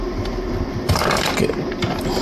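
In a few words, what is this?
power supply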